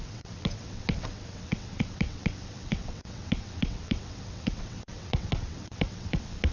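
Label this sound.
stylus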